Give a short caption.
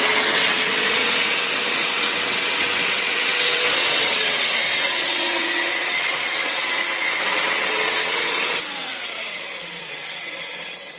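Festool plunge-cut track saw running along its guide rail and cutting through a kitchen worktop. Its motor note dips and recovers as it is pushed through the cut.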